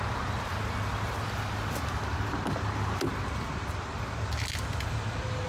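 Pickup truck's rear door latch clicking open: a faint click, then a sharp loud one about half a second later, a little past halfway in. A steady low rumble runs underneath.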